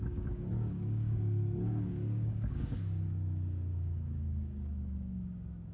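Brabus G800's twin-turbo V8 with Brabus exhaust, heard from inside the cabin while driving, with a deep, loud engine note. From about halfway the note slowly drops in pitch and gets quieter as the car eases off, with a few sharp cracks along the way.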